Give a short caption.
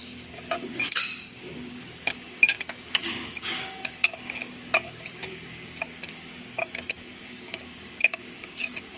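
A steel combination wrench clicking and clinking against a nut and the metal of a Perkins four-cylinder diesel's injection pump as the nut is worked: a string of irregular, sharp metallic clinks.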